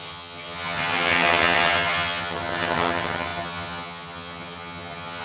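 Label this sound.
waves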